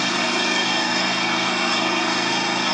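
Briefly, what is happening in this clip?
Small engine-driven machinery running steadily.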